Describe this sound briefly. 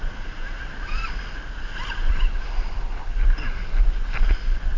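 Sea water washing against breakwater rocks, with wind rumbling on the microphone, while a spinning reel is cranked to bring in a hooked fish.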